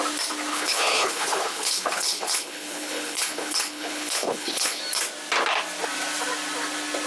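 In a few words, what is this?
nail gun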